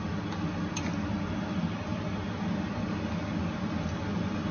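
A steady low mechanical hum with no change in pitch or level, with two faint light clicks in the first second.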